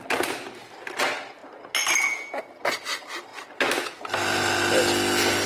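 Clicks and knocks of a pod coffee machine being handled, with its lid shut and controls pressed. From about four seconds in, its pump buzzes steadily as it brews.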